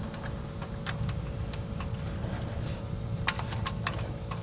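A few scattered light metallic clicks as a wrench works the clutch slave cylinder's bleeder screw under a Ford F-150, over a low steady rumble.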